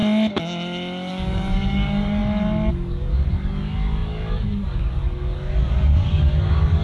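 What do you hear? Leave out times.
Rally car engines revving hard through the gears on a closed stage. The engine pitch climbs and drops back with each upshift, several times over, and the sound changes abruptly where one car's pass gives way to the next.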